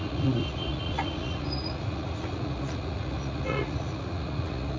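Hot air rework station blowing steadily on a phone motherboard to melt solder under a component, a steady rushing hum. A few light ticks and a faint high tone in the first second or so sit over it.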